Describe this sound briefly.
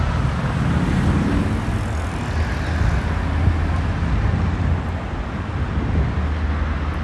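City street traffic: a steady hum of cars and roadway noise from a wide road.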